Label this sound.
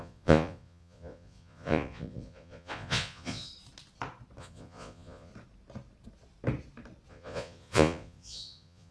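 cat tearing cardboard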